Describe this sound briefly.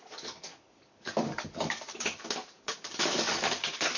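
Glued-in LCD panel of a curved monitor being pried and peeled off its frame: a fast, irregular run of crackles, clicks and snaps as the adhesive tears loose and the panel and plastic frame flex.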